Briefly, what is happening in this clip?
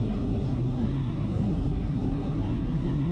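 Jet airliner cabin noise from a window seat over the wing: a steady low drone of engines and rushing airflow, with no change.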